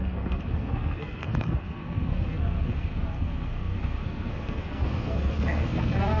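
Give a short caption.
Engine and road noise of an open-sided 4x4 tour truck driving over a rough dirt track, heard from the passenger benches.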